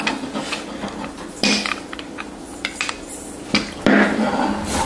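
Toy rolling pins knocking and clicking together as a capuchin monkey handles them: a few sharp clacks, the loudest about one and a half seconds in and again about four seconds in, with lighter ticks between.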